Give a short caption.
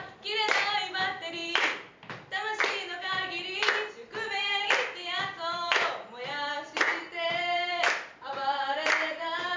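A young woman singing Japanese pop lyrics a cappella over a steady clapped beat.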